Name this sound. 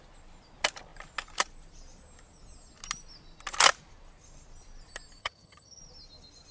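rifle shot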